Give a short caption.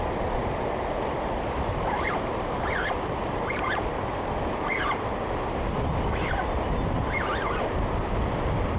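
River rapids rushing steadily, with some wind on the microphone.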